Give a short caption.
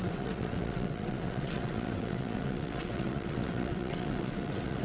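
Scania K280UB bus heard from inside the passenger cabin while under way: its 9.3-litre five-cylinder Scania DC9 diesel running with drivetrain and road noise, a steady whine, and whining tones that rise and fall gently with road speed, plus a few light rattles.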